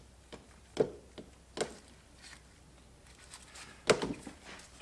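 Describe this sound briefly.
Metal hand tools, a socket wrench with extensions, clinking and knocking against the brake master cylinder's bolts and fittings in a series of separate sharp clicks.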